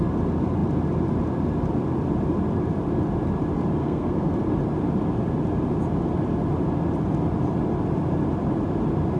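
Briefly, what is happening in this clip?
Steady cabin drone of a Boeing 737-700 in flight, heard from a window seat: the CFM56-7B turbofan engines and the rush of air past the fuselage, with a few faint steady tones above a deep, even roar.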